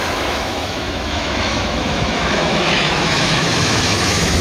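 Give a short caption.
Twin-engine jet airliner on low approach.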